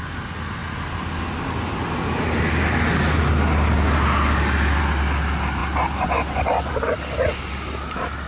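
Bullmastiff dogs at play giving a quick run of short, high yips, bunched together a little past the middle. Before them, a low rumble swells and fades.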